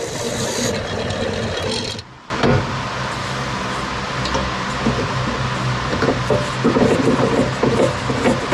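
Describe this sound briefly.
An old Craftsman wood lathe running while a hand-held turning chisel cuts a spinning maple blank, a steady scraping and shaving over the motor's hum.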